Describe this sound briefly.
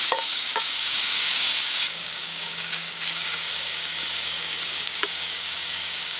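Sliced rib-eye steak sizzling loudly in hot fat in a frying pan.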